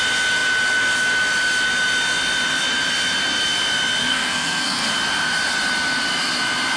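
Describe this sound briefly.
Self-propelled railway snow blower running while it clears the tracks, its engine and blower giving a steady, high-pitched whine.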